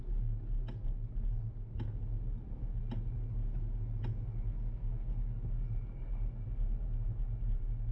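A bicycle rolling slowly along a paved street, heard through a GoPro action camera: a steady low rumble of wind and road noise on the microphone. A sharp tick comes about once a second and stops about halfway through.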